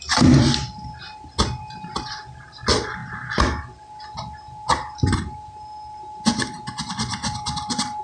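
Cardboard box scraping and knocking as a cat lying in it plays with a hand: separate sudden scrapes, the loudest about half a second in, then a quick run of scratchy clicks near the end.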